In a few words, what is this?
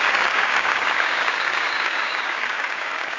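crowd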